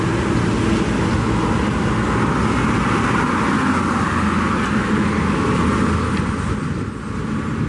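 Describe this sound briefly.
Heavy diesel truck engines running as bitrem grain trucks with Volvo FH tractors drive past on a highway, with tyre and road noise swelling and fading with each pass.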